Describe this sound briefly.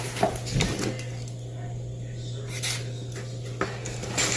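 Cardboard rifle box and its foam and bubble-wrap packing being handled.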